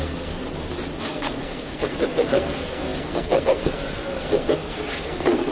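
Pencil drawing on paper: faint scratching, with short strokes coming in quick clusters from about one and a half seconds in.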